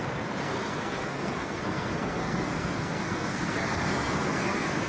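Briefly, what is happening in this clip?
Lake Michigan surf.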